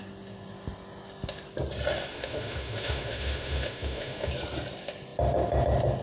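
Wooden spatula stirring ginger paste and spices sizzling in oil in an unglazed clay pot, scraping against the pot. The stirring starts about one and a half seconds in, with louder scrapes near the end.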